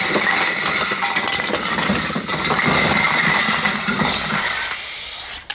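Aerosol spray-paint can hissing, with metallic rattling and clinks; it dies away near the end.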